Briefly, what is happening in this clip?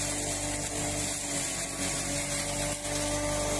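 Electric hammer-mill fodder grinder (drobilka) running under load, shredding dry hay fed into its hopper. A steady motor whine that sags slightly in pitch several times as bundles go in, over a constant hiss of chaff blowing out.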